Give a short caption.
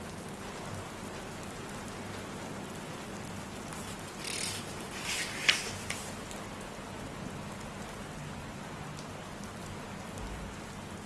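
Steady rain falling, an even hiss.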